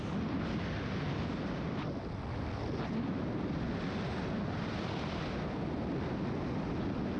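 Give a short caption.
Honda VTX cruiser riding at steady road speed: heavy wind rush on the microphone with the V-twin engine running underneath, steady throughout.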